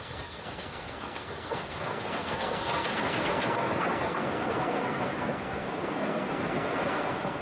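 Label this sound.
steam train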